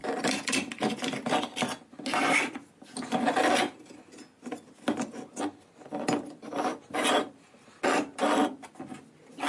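Parts of a vintage pressed-steel Tonka toy pickup being handled and pulled apart: an irregular series of short scraping and rubbing sounds of metal parts against each other.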